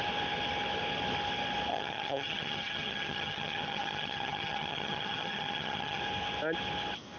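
Steady electrical hum and hiss from an open microphone on an online call, with a thin high whine over it. A faint voice comes through briefly about two seconds in and again near the end.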